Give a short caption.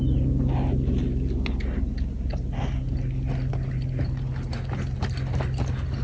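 A horse's hooves striking and scuffing in deep arena sand, heard as scattered crunchy clicks over a steady low hum.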